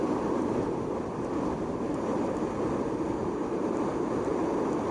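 Steady rush of river water pouring over a low dam spillway and churning in the current below it.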